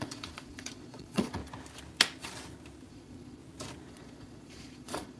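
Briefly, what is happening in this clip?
Thick slime mixed with Snow Wonder fake snow being kneaded and pressed by hand, giving faint, irregular crackles and squishes.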